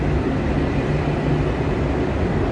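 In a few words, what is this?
train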